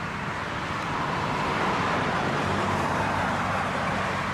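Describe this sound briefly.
Road traffic.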